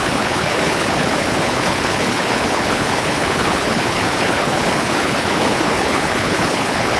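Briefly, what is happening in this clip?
Waterfall rushing steadily: an even, unbroken wash of falling water.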